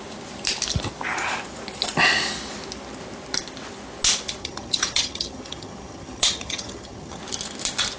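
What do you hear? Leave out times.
Small sharp clicks and snaps of plastic support material being picked and broken off a 3D-printed part with a small pocket knife, coming at irregular intervals.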